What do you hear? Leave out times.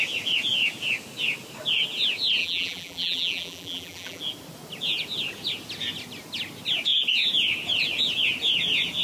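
A colony of purple martins chirping and chattering continuously, many rapid calls overlapping.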